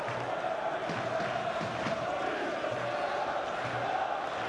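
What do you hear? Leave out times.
Football stadium crowd singing.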